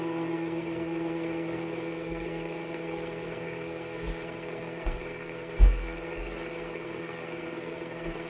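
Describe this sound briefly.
Small electric motor of a rotating display turntable humming steadily, a low drone with several higher overtones.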